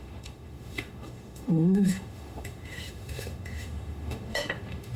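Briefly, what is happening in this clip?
Metal fork and knife clinking and scraping against a glass plate in scattered sharp clicks.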